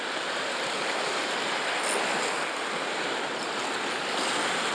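Waves washing against shoreline rocks: a steady rush of water.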